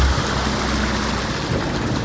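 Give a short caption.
Steady running of the fishing boat's engine under wind buffeting the microphone, with water washing along the hull.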